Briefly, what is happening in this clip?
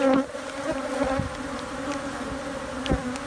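A disturbed colony of Africanized honey bees buzzing in a steady drone, many flying close around the microphone as their comb is cut out of the wall. A few sharp knocks break through it.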